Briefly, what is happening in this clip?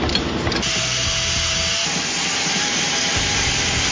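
Narrow belt sander grinding inside an intake manifold port, porting it to match the SU twin carburettors.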